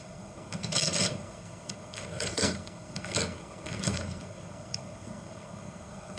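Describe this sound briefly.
Small Lego car's plastic wheels rolling across a wooden tabletop under a pushing hand, in a few short, faint rasps.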